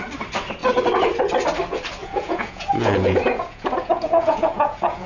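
Aseel rooster clucking, a run of short repeated calls with a louder cluster about halfway through.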